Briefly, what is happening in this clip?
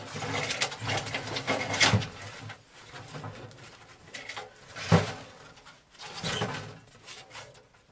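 A bundle of dry sticks rustling and snapping as it is broken up and stuffed into the firebox of a small metal wood stove, with irregular clicks and knocks against the stove.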